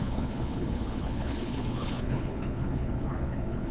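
Steady low hum and rumble of the restaurant's exhaust hoods over the tables, with a hiss of meat sizzling on the table grill that cuts off abruptly about halfway through.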